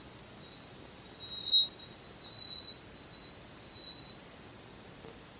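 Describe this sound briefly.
Voyager 2 Plasma Wave Science recording of Jupiter's magnetosphere played as audio.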